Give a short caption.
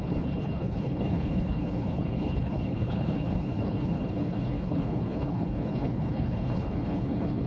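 Cabin noise of a Boeing 737-500 in its climb: a steady, deep rumble of the CFM56-3 turbofan engines and rushing air, with a thin high whine held throughout.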